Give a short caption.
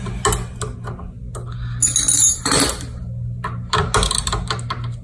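Hand ratchet wrench clicking in short runs as a bolt on a golf cart's front suspension is undone.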